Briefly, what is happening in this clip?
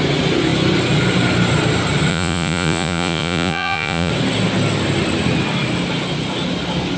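Steady low hum of motor traffic.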